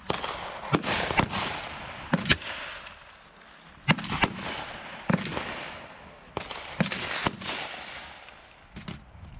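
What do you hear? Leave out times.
Gunfire on a busy outdoor shooting range.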